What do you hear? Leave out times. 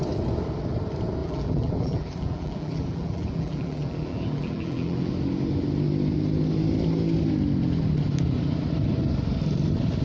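KRD-H diesel-hydraulic railcar approaching, its engine and running gear a low rumble that grows steadily louder.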